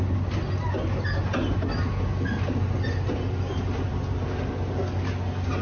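Cassiopeia sleeper train running, heard from inside a car: a steady low rumble with scattered light clicks and rattles.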